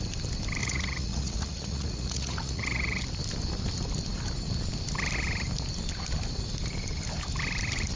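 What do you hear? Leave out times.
Wood campfire crackling with scattered sharp pops over a low steady rumble.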